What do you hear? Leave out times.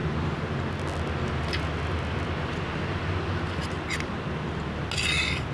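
Spoon clinking and scraping against a plate during eating.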